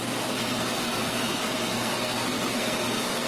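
Steady hiss of room tone with a faint low hum; nothing else happens.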